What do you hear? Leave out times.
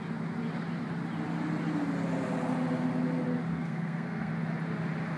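A car engine idling steadily, a low even hum that neither revs nor stops.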